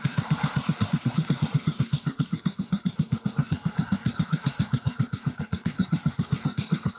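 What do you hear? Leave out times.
Longtail boat engine running steadily with the boat under way, a rapid, even putter.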